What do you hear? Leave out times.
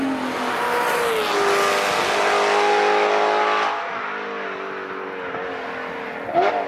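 Audi cars passing at speed on a race track one after another, engines revving hard.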